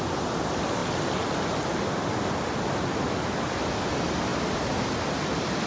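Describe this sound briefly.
Ocean surf: a steady rush of breaking waves and shallow wash running up the sand, swelling slightly in level now and then.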